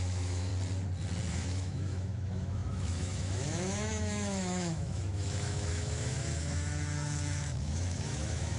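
Several demolition-derby compact cars' engines running hard under a constant low drone, one revving up and dropping back about halfway through, with more revving after it.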